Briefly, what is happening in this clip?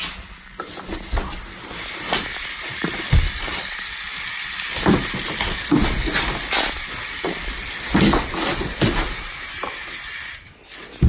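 Small robot car's electric gear motors running as it drives across a hardwood floor, with several dull thumps.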